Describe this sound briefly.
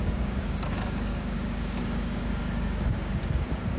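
Mercedes SLK 200's four-cylinder engine idling steadily, heard from inside the cabin.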